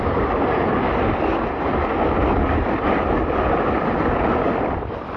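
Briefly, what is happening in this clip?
Wind rushing over the microphone and skis scraping across packed snow while skiing downhill: a steady, loud rush of noise.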